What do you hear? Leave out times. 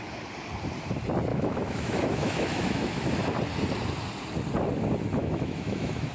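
Small waves washing up the sand and over rocks at the shoreline, with wind buffeting the microphone.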